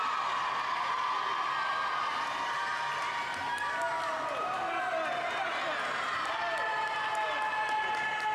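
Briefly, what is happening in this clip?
Swim-meet crowd of teammates and spectators cheering on swimmers mid-race: many young voices yelling together, with long drawn-out shouts overlapping throughout.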